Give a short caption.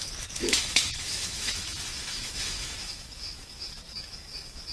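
A steady, fast-pulsing insect trill runs throughout.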